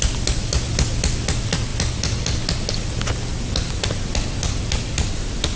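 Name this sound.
hammering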